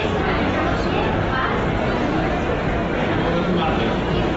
Berlin, Kotti, Bodegga di Gelato - the city, the country & me: in front of bottega del gelato
guests of the bottega ordering ice cream, passers-by
the city, the country & me: august 27, 2012